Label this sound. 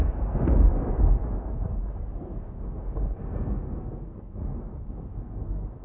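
thunder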